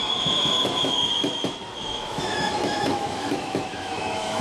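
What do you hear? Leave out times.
A train's wheels running over rail joints: a dense, rapid clatter of knocks with high wheel squeal.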